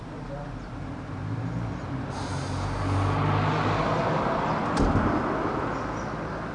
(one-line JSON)
{"title": "Epicerie du Platane, Niévroz, France - drinking a coffee on the terrace of the grocery store", "date": "2022-07-22 11:20:00", "description": "Cars mostly.\nboire un café à la terrasse de l'épicerie.\nDes voitures surtout.\nTech Note : Sony PCM-M10 internal microphones.", "latitude": "45.83", "longitude": "5.06", "altitude": "185", "timezone": "Europe/Paris"}